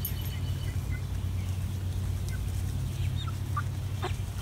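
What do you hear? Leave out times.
A small flock of young chickens clucking and peeping softly, short scattered calls over a low steady hum.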